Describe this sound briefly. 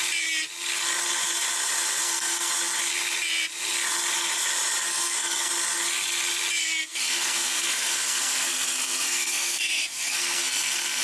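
Granberg electric chain grinder running steadily, its stone grinding the depth gauges (rakers) of a chainsaw chain down to a lower height.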